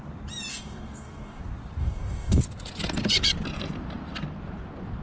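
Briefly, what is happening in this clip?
Black-capped chickadees giving the harsh, buzzy "dee" notes of their chick-a-dee call, in short spaced runs.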